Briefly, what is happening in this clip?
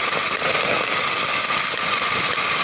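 Gas camp stove burner running steadily under a kettle grill, with occasional pops.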